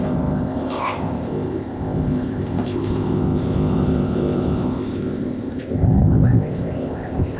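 1994 Rheem Classic 2-ton outdoor air-conditioner unit running: a steady electrical hum from the compressor under the rush of the condenser fan's air, with a louder rush about five and a half seconds in.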